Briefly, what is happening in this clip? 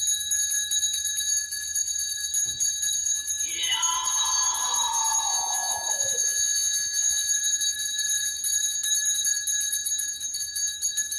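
Brass hand bell shaken rapidly and without pause, a bright steady ringing.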